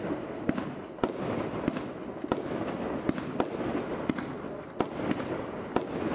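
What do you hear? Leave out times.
A 62-shot, 25 mm consumer firework cake (Celtic Fireworks Bish Bash Bosh) firing: a rapid, unbroken run of launch thumps and shell bursts over a steady crackle.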